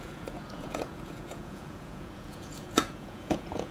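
A few light clicks and taps from handling a small metal tin and items in a drawer, the sharpest about three seconds in, with a few quicker ones just after.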